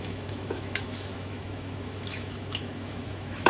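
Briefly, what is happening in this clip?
A metal fork beating thick wheat-flour batter in a plastic bowl, with irregular clicks and scrapes as it knocks and drags against the bowl, over a steady low hum.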